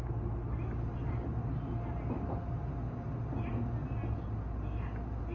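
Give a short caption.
Running noise of an Odakyu 8000-series electric train heard in its driver's cab: a steady low rumble of wheels on rail.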